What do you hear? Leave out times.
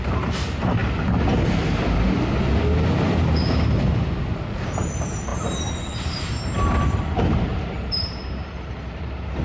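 Labrie Automizer automated side-loader garbage truck working: its engine running steadily, with intermittent clanks and knocks and a few brief squeaks.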